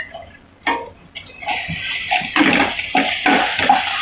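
Chopped onions and green chilli–garlic paste frying in oil in a kadhai. A sizzle starts about one and a half seconds in, and a metal slotted spoon stirs and scrapes the pan in several quick strokes.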